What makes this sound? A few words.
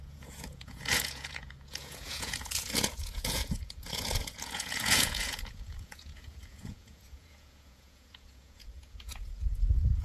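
plastic bag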